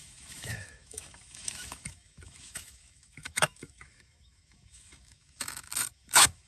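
Rustling and scraping in dry bamboo litter while digging around wild bamboo shoots, with a sharp knock about three and a half seconds in and a louder cluster of hits near the end, the last of them the loudest.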